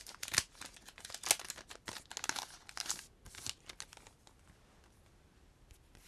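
A Pokémon booster pack's foil wrapper crinkling as it is torn open by hand, in a run of crackly rustles that die down to faint handling about four and a half seconds in.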